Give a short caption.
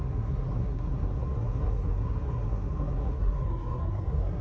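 Cab noise of a mid-1980s Chevy P30-chassis motorhome under way: a steady engine and road rumble with a steady high tone above it. The ride is smooth, its wheels fitted with Centramatic dynamic balancers, and the vibration is almost gone.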